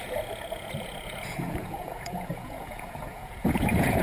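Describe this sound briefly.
Scuba diver breathing through a regulator underwater.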